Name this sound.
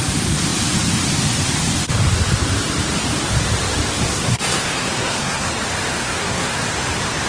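water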